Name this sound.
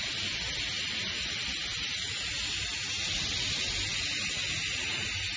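vacuum tool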